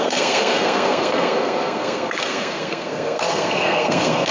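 Badminton racquets striking shuttlecocks: four sharp, separate hits spread over a few seconds, over the steady background noise of a sports hall.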